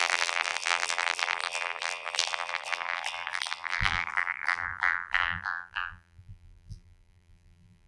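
Congregation applauding: dense clapping that thins to a few scattered single claps and dies out about six seconds in.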